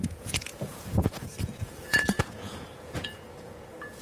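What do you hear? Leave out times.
Rustling and a quick run of sharp knocks and clinks, a couple ringing briefly, as a person gets up from a bed and handles small objects.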